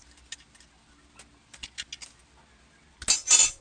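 A metal spatula clicking and scraping against a ridged grill pan as grilled momos are lifted off, with a louder rasp lasting about half a second near the end.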